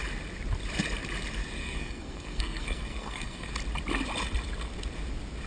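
Kayak paddle strokes in calm river water: soft splashes and drips every second or so, with a low wind rumble on the microphone.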